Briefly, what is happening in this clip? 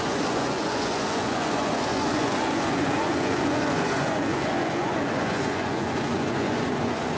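A pack of IMCA Modified dirt-track race cars running at racing speed, their V8 engines blending into one loud, steady sound, with engine pitch rising and falling as cars go through the turns.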